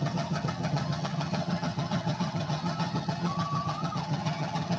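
Chenda drums playing a fast, even roll, about six or seven beats a second, for a theyyam performance, with a brief wavering high note a little past halfway.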